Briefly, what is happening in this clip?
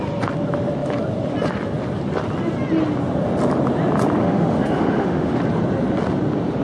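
Footsteps on a dirt and gravel path.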